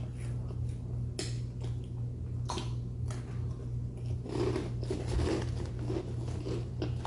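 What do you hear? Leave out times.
A person chewing crunchy spicy chips.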